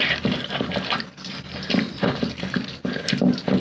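Stone pestle grinding and scraping a peanut and palm-sugar paste against a stone mortar (cobek), in irregular strokes.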